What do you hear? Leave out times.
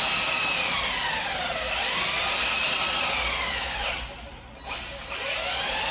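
Electric RC truck's Reedy 3300 motor and drivetrain whining as the throttle is worked with the wheels spinning in the air.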